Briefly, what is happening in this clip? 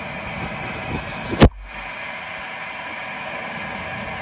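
Hot water pouring from an enamel kettle into a drip-coffee filter bag, a steady trickling hiss.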